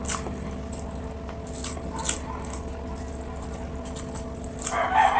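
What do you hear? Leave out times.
Wet chewing and lip-smacking on braised pork hock, with short clicks throughout.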